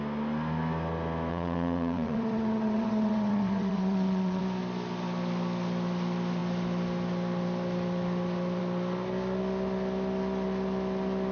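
Tohatsu jet outboard motor pushing a skiff under way. Its pitch rises and dips over the first few seconds, then holds steady at cruising speed.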